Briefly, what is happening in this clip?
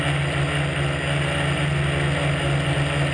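Tricopter's electric motors and propellers buzzing steadily, heard up close from a camera mounted on the craft.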